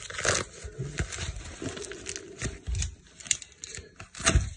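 Foam packing wrap crinkling and tearing as hands pull it open and scissors cut into it. It comes as a run of irregular crackles, with the loudest about half a second in and near the end.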